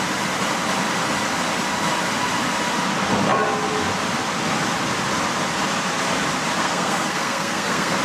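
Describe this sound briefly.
Sawmill machinery running: the band-saw headrig, log carriage and roller conveyors make a steady, loud noise, with a few faint clanks and clicks.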